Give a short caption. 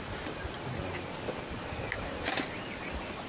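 Steady, high-pitched drone of insects.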